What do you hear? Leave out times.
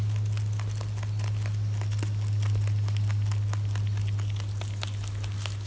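Rabbit chewing oat hay: a quick run of faint, crisp crunching clicks as the stalks are bitten and ground.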